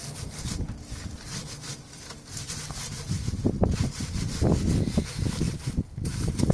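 Amaranth seed heads rubbed by hand against a wire mesh screen, threshing the seed out: a rustling, scraping rub in repeated strokes, louder from about three and a half seconds in.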